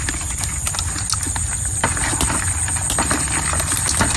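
Woven bamboo fish trap tipped over a plastic bucket, its catch being shaken out: irregular sharp taps and clicks, a few louder ones close together near the end.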